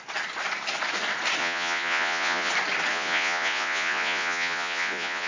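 An audience clapping: a steady spell of applause that eases off near the end.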